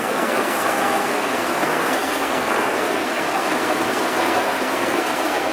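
Small river ferry under way: its engine runs steadily under a constant rush of water noise.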